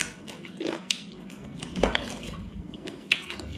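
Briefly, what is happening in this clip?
Close-miked eating of snail curry with the fingers: wet sucking and slurping of snails from their shells, chewing, and small clicks of shells and fingers on a steel plate. Several longer slurps stand out.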